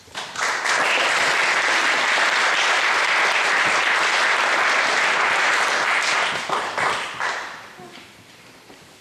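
Audience applauding: it starts about half a second in, holds steady for several seconds, then thins to a few scattered claps and dies away near the end.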